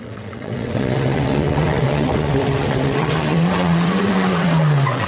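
Daihatsu Gran Max van's engine pulling hard under load up a steep dirt incline. Its note gets louder about a second in, rises slowly to a peak about four seconds in, then falls off toward the end.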